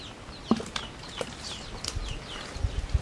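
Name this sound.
bird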